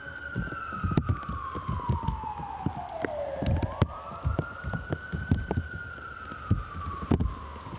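An emergency vehicle siren wailing in two long sweeps. Each climbs quickly, then slides slowly down over about four seconds. Rain falls with many sharp drops tapping close by.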